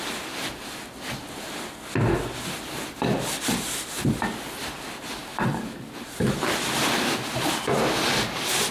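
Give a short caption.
Sawdust being tamped down into a steel sawdust stove drum with a wooden tamper: irregular knocks and thuds.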